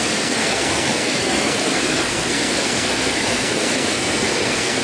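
Steady rush of a narrow waterfall pouring down a rock face into a pool.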